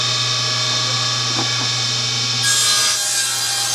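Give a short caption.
Table saw starting up and ripping a 2x8 board lengthwise into a narrow strip.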